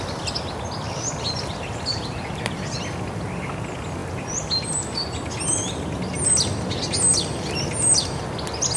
The Drive Westfield Drive Parker Avenue Elgy Road Elmfield Grove Wolsingham Road
Read names carved into headstones
walk to shelter under a yew tree
A grey wagtail bounces off across the graves
blackbirds appear on top of walls and scold each other
England, United Kingdom